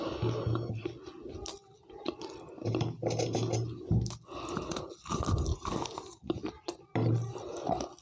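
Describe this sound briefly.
Wet slate pencils bitten and chewed right at a lapel microphone held to the mouth.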